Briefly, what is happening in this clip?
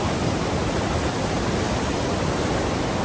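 Rushing white water of Huka Falls, the Waikato River forced through a narrow rock channel, heard as a loud, steady wash of noise.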